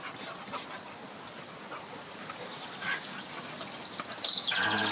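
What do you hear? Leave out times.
Dogs wrestling in play on dirt, with faint scuffles and panting.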